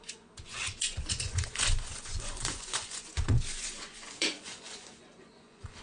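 A sealed cardboard hobby box of trading cards being handled on a table: scattered taps and knocks, with the heaviest thump about three seconds in. Its plastic shrink wrap crinkles as it is torn off.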